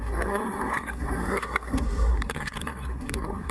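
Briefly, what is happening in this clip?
Wind buffeting the boom-mounted camera housing of a J80 sailboat beating in a 14–16 knot breeze, a deep rumble that rises and falls with the gusts, over the rushing and splashing of the hull's bow wave. Spray strikes the housing in scattered sharp ticks.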